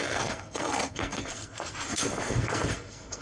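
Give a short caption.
Scissors cutting through the fabric of a Wellensteyn Schneezauber jacket: a run of irregular snips with rustling of the material.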